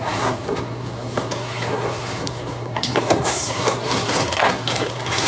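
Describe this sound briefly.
Cardboard boxes being handled.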